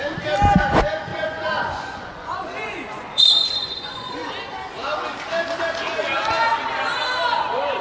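Players' voices calling out across an indoor football hall, with a ball struck hard about half a second in. A few seconds later comes a short, high-pitched whistle blast.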